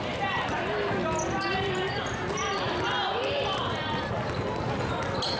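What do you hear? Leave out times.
Basketball game in a large hall: the ball dribbling and bouncing on a plastic tile court, with players and spectators calling out and chattering throughout.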